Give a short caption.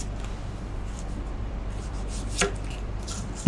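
Small kitchen knife scraping and peeling the dry skin off yellow onions, with a few sharp knife taps on a plastic cutting board as the ends are trimmed off, over a faint steady low hum.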